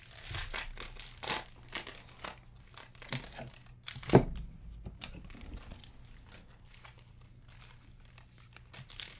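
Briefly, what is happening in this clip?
2020 Topps Big League Baseball card packs being torn open, their wrappers crinkling and crackling steadily.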